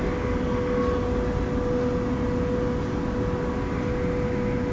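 Eagle Industries Max 20 TEAO industrial ventilation fan running steadily at full speed: a very loud rush of moving air with a steady hum. Its split-phase motor is in working condition again.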